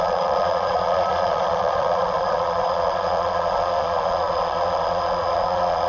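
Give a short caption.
Multirotor camera drone's electric motors and propellers running steadily while hovering, heard from the camera on board: a constant whir with several held tones that waver slightly.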